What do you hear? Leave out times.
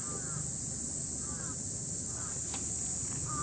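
Steady high-pitched insect chorus.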